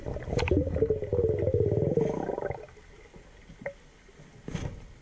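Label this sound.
water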